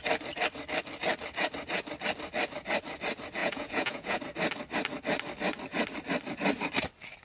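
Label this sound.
bow saw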